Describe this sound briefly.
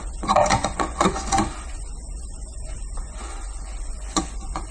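Small plastic clicks and taps in two bunches as rubber loom bands are stretched and slipped over the plastic pegs of a band loom, over a steady low hum.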